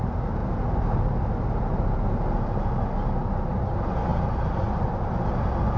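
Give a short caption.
Light aircraft's piston engine and propeller droning in the cockpit on final approach.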